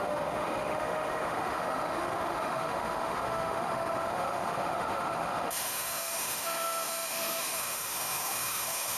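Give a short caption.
Large Tesla coil firing.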